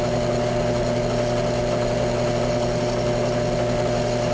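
Drill press motor running at a steady speed, spinning a plastic Pinewood Derby wheel while a hand-held tool shaves its edge thin.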